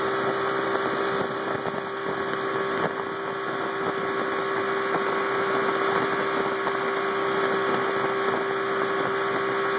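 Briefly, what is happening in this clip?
Motorboat engine running steadily at towing speed, a constant drone with one strong steady tone, over the rush of the churning wake and some wind on the microphone.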